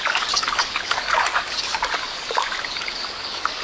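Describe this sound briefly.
Water splashing and pattering in many irregular strokes as helmeted terrapins thrash at the surface, seizing a bird.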